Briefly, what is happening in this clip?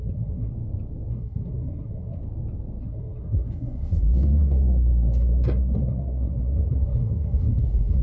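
Car cabin sound: steady engine and tyre rumble of a car driving slowly.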